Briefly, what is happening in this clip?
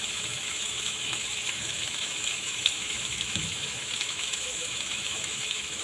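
Chicken breast and sliced onions sizzling in a frying pan, a steady crackling hiss.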